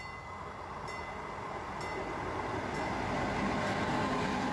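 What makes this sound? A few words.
electric locomotive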